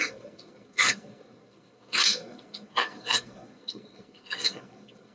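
Paper being torn along the edge of a metal ruler, a series of short scratchy rips at irregular intervals as thin strips are trimmed off a collage background.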